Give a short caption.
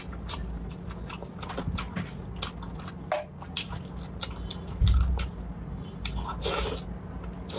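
Close-miked mouth sounds of eating chicken wings: chewing, sucking the meat off the bones and lip smacks, in short irregular bursts and clicks. A faint steady hum runs underneath.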